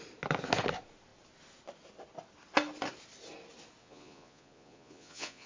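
Plastic case of an Army Painter wet palette being handled and opened: light rubbing and clicking of plastic parts, with one sharper clack about three seconds in.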